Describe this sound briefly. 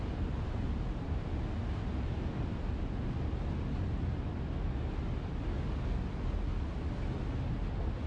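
Wind buffeting the microphone and water rushing along the hull of a moving passenger ferry, with a steady low rumble beneath.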